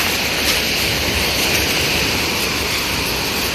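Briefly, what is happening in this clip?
Lake waves washing steadily onto the shore, a continuous even rush.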